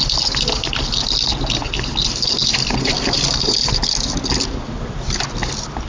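Quick, irregular swishes and slaps from two martial artists sparring in a choreographed kung fu set: uniform fabric snapping, hand and foot strikes, and shoes on the mats.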